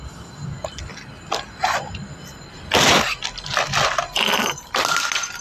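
A plastic sheet crinkling and rustling as it is handled and spread on the ground, with scattered clicks and knocks from handling a torch; one loud crackle about two and a half seconds in, then more rustling bursts.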